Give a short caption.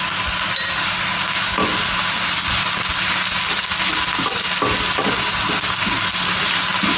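Chopped onions frying in hot oil with dried black lime powder, sizzling steadily while a wooden spoon stirs them, with frequent small knocks and scrapes of the spoon against the pan.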